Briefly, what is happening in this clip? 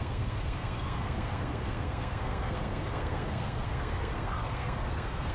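Motorcycle running steadily at low road speed, a continuous low engine rumble with road and air noise.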